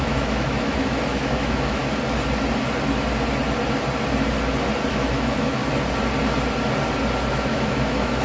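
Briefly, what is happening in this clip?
Steady low mechanical hum of room background noise.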